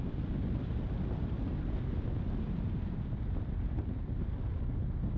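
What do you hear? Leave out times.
Steady roar of wind buffeting a GoPro's microphone, mixed with tyre and road noise from a car at expressway speed on rain-wet pavement.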